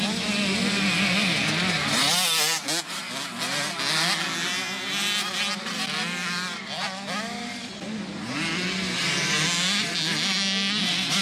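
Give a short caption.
Dirt bike engines revving, the pitch rising and falling again and again as the riders accelerate and shift through corners on a motocross track. The sound changes abruptly a few times.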